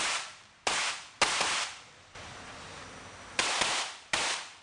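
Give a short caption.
Handgun shots fired in quick pairs and short fast strings.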